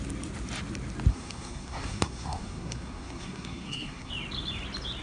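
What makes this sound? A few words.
outdoor ambience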